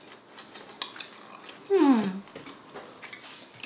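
Light clicks of chopsticks against plates and the grill pan while eating, with one short voice-like sound falling in pitch about two seconds in.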